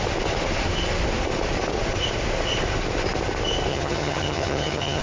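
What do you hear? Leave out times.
Sangi Railway 101 series electric train (car KuMoHa 106) running along the line, heard from its rear cab.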